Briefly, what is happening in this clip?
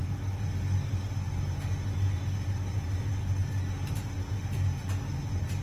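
Hotpoint 9327 vented tumble dryer running on low heat: a steady, even motor-and-drum rumble with a low hum. Faint light ticks come through now and then.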